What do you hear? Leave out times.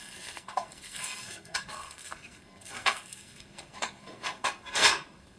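Wood fire crackling in a wood stove, with scattered sharp pops and short hissing stretches.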